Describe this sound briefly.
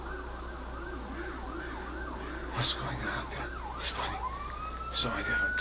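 Emergency vehicle siren, first in a fast warbling yelp.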